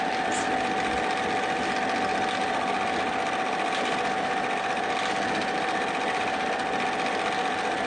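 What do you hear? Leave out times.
Super 8 film projector running steadily: an even mechanical whir of the motor and film transport, with a constant tone.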